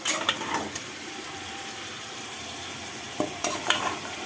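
Yogurt-marinated chicken sizzling and frying as it goes into hot ghee and oil in a kadai, a steady hiss. Two short bursts of scraping and knocking, just after the start and again about three and a half seconds in, as the chicken is scraped out of the bowl into the pan.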